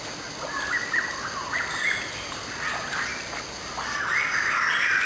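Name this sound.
bird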